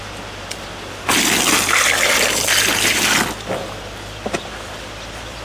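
Water splashing and trickling for about two seconds, starting sharply a little over half a second in and stopping abruptly.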